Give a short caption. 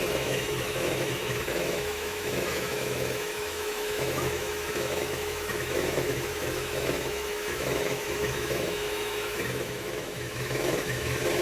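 Electric hand mixer running, its beaters whisking cookie batter and milk in a stainless steel bowl.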